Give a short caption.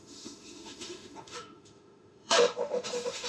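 Light clatter of metal pans.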